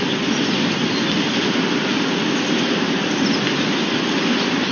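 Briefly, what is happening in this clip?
Steady ambient noise bed: an even low rumble with a hiss above it, and a few faint, short high chirps or crackles scattered through.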